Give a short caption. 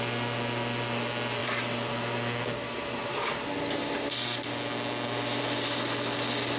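TIG welding arc buzzing steadily as filler rod is fed in, filling a plasma cut that strayed off the line.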